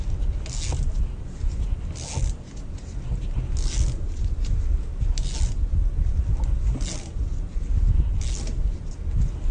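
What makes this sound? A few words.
ratchet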